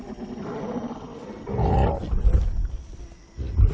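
Gorillas calling: a low, rough rumble that builds to a loud burst about two seconds in, followed by deep low thumps near the end.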